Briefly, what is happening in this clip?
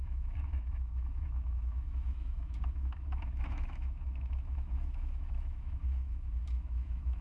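Mazda MX-5 being driven, heard onboard: a steady low rumble of the running car, with a few faint knocks.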